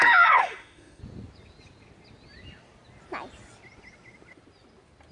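A girl's short, loud cry of exasperation, then faint bird chirps over a quiet pond.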